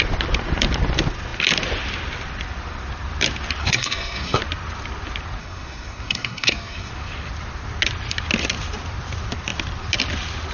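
Antlers of two fallow deer bucks clashing as they fight, an irregular series of sharp clacks and rattles, the loudest about one and a half seconds in.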